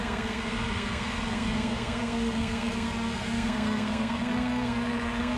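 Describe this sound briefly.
Motor and propeller of a radio-controlled aircraft running steadily: a continuous buzzing drone with small shifts in pitch, over a rush of wind noise.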